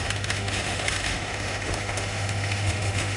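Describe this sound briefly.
HO-scale model train running, heard from the flat wagon it pulls: a small electric motor's steady whir with the wheels rattling and clicking over the rail joints, above a low hum.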